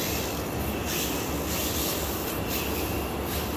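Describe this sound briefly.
Electric RC drift cars sliding around an indoor track: a steady rumble and hiss of hard tyres on the track surface.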